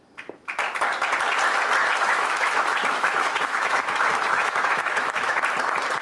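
Seated audience applauding: dense, steady clapping that starts suddenly about a second in, after a brief pause.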